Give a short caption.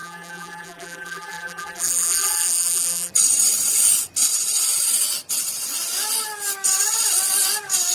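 Large log turning on a wood lathe with a hand-held chisel cutting into it.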